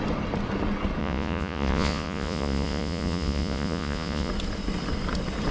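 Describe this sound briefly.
Trek Rail 7 electric mountain bike riding a trail: steady tyre and wind noise with many sharp rattling clicks from the bike jolting over the ground.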